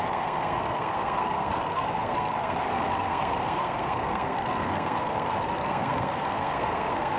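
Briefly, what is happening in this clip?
Steady wind roar over a bike-mounted camera's microphone as a road bike descends at speed.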